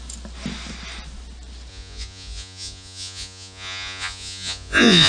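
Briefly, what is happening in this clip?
Felt-tip marker scratching faintly on paper as an answer is circled, over a steady low hum.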